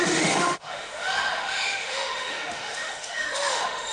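Arena crowd noise after a made three-pointer, cut off abruptly just under a second in. It gives way to a quiet basketball court: faint sneaker squeaks on hardwood and a ball being dribbled.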